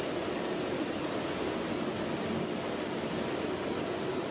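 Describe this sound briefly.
Steady noise of a passenger boat under way on a river: its engine running with a constant hum, mixed with water rushing past the hull.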